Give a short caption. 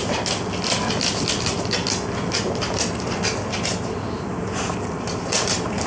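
Dog mouth noises: a quick, irregular run of faint clicks and smacks.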